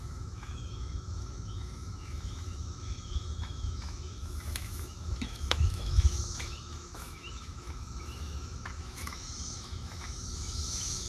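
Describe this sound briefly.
Outdoor ambience: small birds chirping and insects calling over a steady low rumble, with a few faint clicks.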